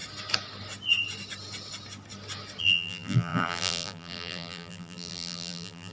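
2B graphite pencil shading on paper: repeated short, scratchy back-and-forth hatching strokes. A brief low thump comes about three seconds in.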